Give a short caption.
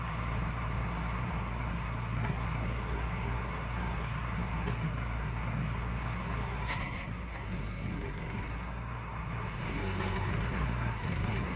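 Eastonmade 12/22 firewood processor's engine running at a steady speed.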